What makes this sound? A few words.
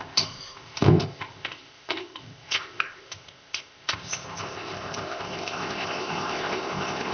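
stand mixer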